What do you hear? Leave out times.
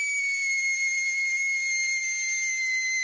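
Cock brand siren pencil torch firework whistling while it sprays sparks.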